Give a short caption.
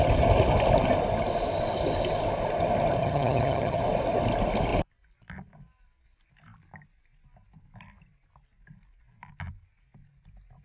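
Muffled underwater rush of water and divers' exhaust bubbles heard through a camera housing.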